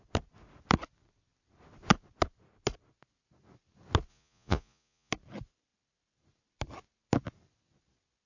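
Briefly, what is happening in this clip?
About twenty sharp knocks and taps of hard objects at an irregular pace.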